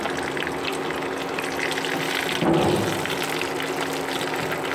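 Chicken pieces deep-frying in oil in a stainless steel pot: a steady bubbling sizzle with small crackles. About two and a half seconds in there is one brief louder burst as chopsticks move a piece in the oil. A steady low hum runs underneath.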